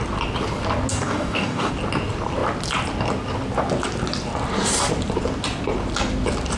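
Close-up eating of spicy smashed fried chicken with rice, eaten by hand: chewing and wet mouth smacks, heard as many short, irregular clicks. One louder, longer smack comes about five seconds in.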